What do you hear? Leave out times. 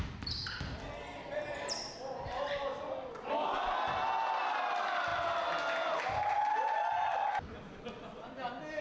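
A basketball being dribbled on an indoor hardwood court, with sharp bounces and short high sneaker squeaks. Spectators shout and cheer in three loud bursts as points are scored.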